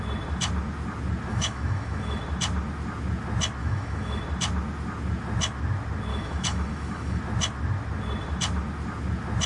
Hi Friends!
This is a sound of a wall clock ticking in my house which was recorded on zoom recorder.
Hope you can use it.
Thank you
Rohan.
Ambience, Clock, wall-clock, Ticking, Indoors, Room